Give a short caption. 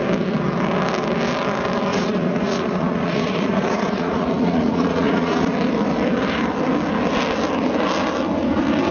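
Sukhoi Su-30MKM fighter jet's twin AL-31FP turbofan engines running loud and steady through a display manoeuvre. It is a dense rushing noise with several tones that drift slowly up and down in pitch, and a rough flicker higher up.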